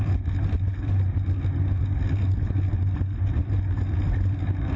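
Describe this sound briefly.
Steady low rumble of a bicycle rolling along an asphalt path, picked up through a seat-mounted GoPro Hero 2 that shakes with the bike.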